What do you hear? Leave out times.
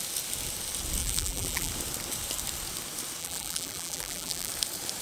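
Wood fire crackling and sizzling under a spiny lobster grilling over the embers: a steady hiss dotted with sharp pops. Low gusts of wind rumble on the microphone several times.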